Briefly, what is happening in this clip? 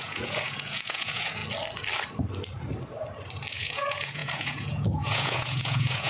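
Crinkly plastic packaging rustling and crackling as it is handled and opened by hand.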